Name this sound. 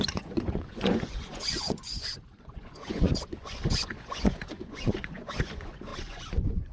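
kayak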